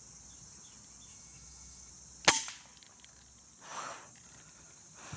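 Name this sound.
air rifle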